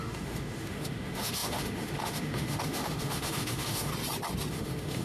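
Paint brush scrubbing adhesive primer onto a rubber roof membrane: a run of short scratchy strokes, bunched in the middle.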